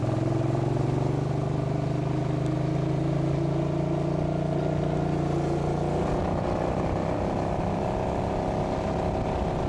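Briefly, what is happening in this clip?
Motorcycle engine running while riding. Its pitch rises and falls slowly as the bike speeds up and slows down, over steady road and wind noise.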